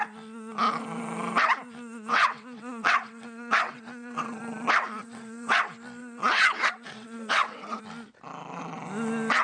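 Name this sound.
dog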